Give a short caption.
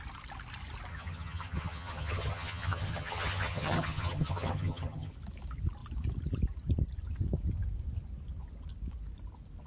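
Seawater flowing and trickling through a narrow channel between rocks on a rocky shore, over a steady low rumble.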